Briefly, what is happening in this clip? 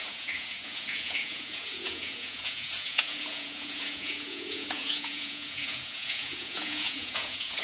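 Fish frying in hot oil with a steady sizzle, while a steel spoon clicks and scrapes on a steel plate as spice paste is mixed with water.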